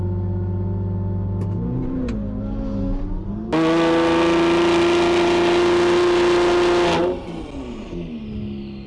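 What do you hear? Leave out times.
Ferrari 488's twin-turbo V8 revving at a drag-strip start. The revs climb and hold.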